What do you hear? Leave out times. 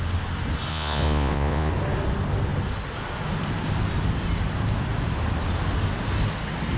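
Street traffic along a city avenue.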